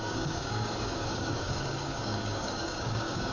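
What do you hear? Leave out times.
Kitchen tap running steadily, its stream splashing over a peeled boiled egg held under it and through a wire-mesh strainer into a stainless steel sink.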